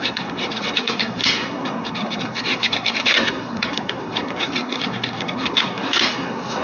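A flat metal tool scraping old thread sealant off the rim of an engine's oil pressure switch port, in quick repeated strokes with a few louder scrapes, metal grating on metal.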